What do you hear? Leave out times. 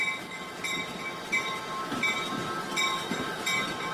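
Diesel locomotive #2198 rolling slowly past at close range, engine running and wheels on the rails, growing louder as it nears.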